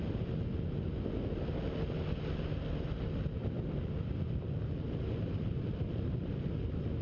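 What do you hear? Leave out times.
Ultralight trike's engine and propeller running steadily in cruise flight, heard from the open cockpit with wind buffeting the microphone.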